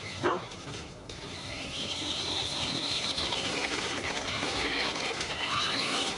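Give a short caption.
Traxxas Bigfoot 4x4 RC monster truck's electric motor and gears whining as it drives, the pitch rising and falling with each burst of speed, in several waves.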